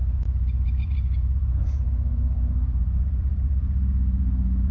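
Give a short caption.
Steady low wind rumble on the microphone.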